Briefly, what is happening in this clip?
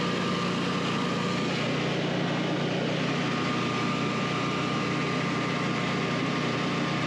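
Honeywell standby generator's engine running steadily, with the oil pressure switch wire left off so it keeps running instead of shutting down on low oil pressure: the oil pressure switch is faulty, stuck shorted.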